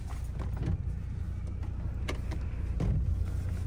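A vehicle engine running with a steady low rumble. There is a knock about a second in and a louder knock about three seconds in.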